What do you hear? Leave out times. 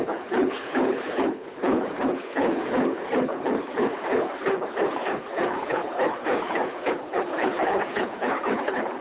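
Steam locomotive working hard.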